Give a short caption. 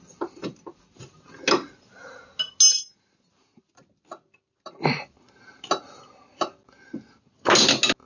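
Hand tools working the upper mounting bolt of a new rear shock absorber on a Triumph Spitfire.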